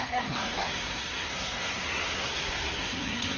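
Steady background noise of road traffic on wet roads, with faint voices.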